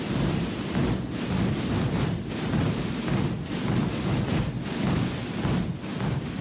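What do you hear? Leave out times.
Thousands of snare drums and bass drums (tambores and bombos) played together as one dense, continuous rumble.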